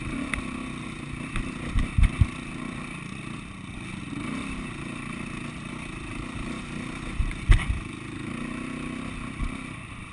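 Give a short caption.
Single-cylinder four-stroke SWM 300RS enduro motorcycle engine running at low speed, heard from the bike itself.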